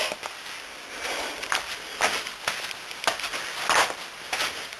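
Handling noise from a paper shadow puppet on its rod: a brief rustle, then a few sharp clicks and knocks, the loudest about four seconds in.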